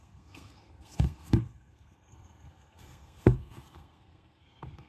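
Three dull thumps: two close together about a second in, and a louder one about three and a half seconds in, over a faint steady background.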